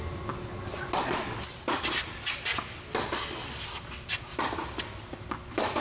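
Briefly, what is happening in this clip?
Tennis balls struck by rackets and bouncing on an indoor hard court during a rally: a string of sharp, irregular pops.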